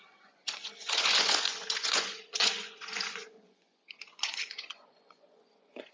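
Crinkling of a clear plastic piping bag being handled and opened, in rustling bursts for about three seconds, then a shorter burst and a small click near the end.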